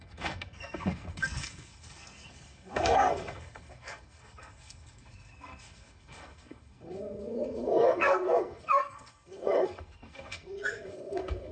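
A dog barking, with a run of loud barks in the second half, mixed with sharp knocks as it jumps up against a wooden fence.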